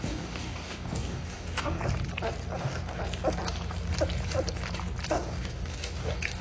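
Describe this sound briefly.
A litter of 3.5-week-old golden retriever puppies lapping and slurping soft mushy food from a shared dish. It is a busy patter of small wet smacks and clicks, with a few short squeaks.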